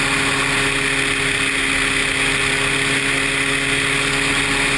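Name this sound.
paramotor engine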